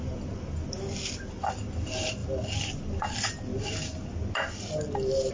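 Chopped onions and ground spices being mixed by hand on a ceramic plate: repeated soft rustling swishes, with a few sharp clicks against the plate, the loudest about four and a half seconds in.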